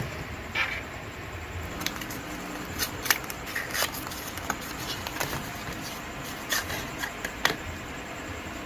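Small paperboard boxes handled and opened by hand: scattered crinkles, scrapes and light taps of card, most of them in the middle of the stretch, over a steady hiss.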